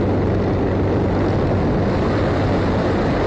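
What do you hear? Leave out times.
Vedeneyev M-14P nine-cylinder radial engine and propeller of a Yak-55M aerobatic plane running under power, heard through a wing-mounted camera's microphone.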